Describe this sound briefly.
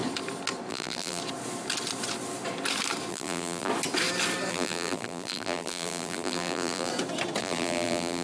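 Claw crane machine running.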